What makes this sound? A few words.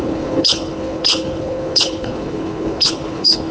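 squirrel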